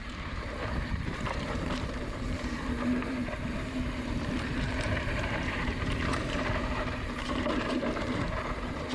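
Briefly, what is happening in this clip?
Mountain bike riding a rough dirt trail: tyre noise and rattling knocks over the ground, with wind rushing over the microphone.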